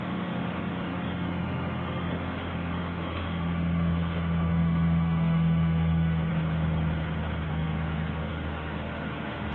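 A faint, steady low mechanical hum that grows louder from about three and a half seconds in and eases off again near the end.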